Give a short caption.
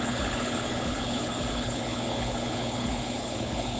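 Homemade propane forge burner running, a steady loud rushing noise of the gas flame with a faint low hum beneath it.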